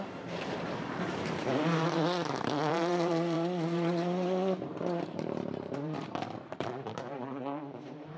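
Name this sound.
rally car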